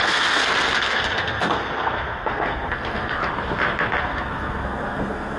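Aerial fireworks bursting: a sharp bang at the start and another just before one and a half seconds in, with crackling between them, then scattered pops and crackles thinning out.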